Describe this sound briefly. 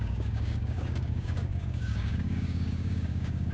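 Side-by-side UTV engine running at low speed while the machine works down a rocky, washed-out creek bed, with frequent knocks and rattles from the rough ground.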